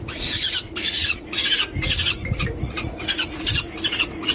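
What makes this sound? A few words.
peregrine falcon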